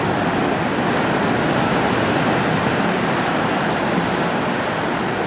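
Pacific Ocean surf breaking and washing up on a sandy beach: a steady, even rush.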